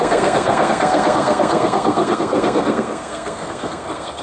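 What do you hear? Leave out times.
Steam locomotive hauling a passenger train close past, its running noise loud and steady.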